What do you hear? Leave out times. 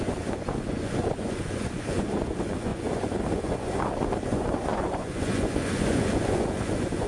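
Steady wind noise buffeting the microphone, over a shovel and hoe scraping through loose gravel aggregate in a pothole, with a few sharper scrapes.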